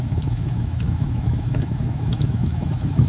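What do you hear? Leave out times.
Wood fire burning in a fireplace.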